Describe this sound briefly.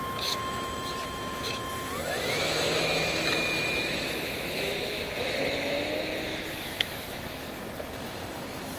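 Electric motor and propeller of a ParkZone P-47 RC model plane whining at a steady pitch.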